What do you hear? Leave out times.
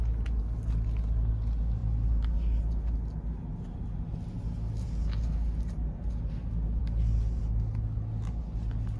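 Domestic cat purring close up: a low, continuous rumble that pulses on and off.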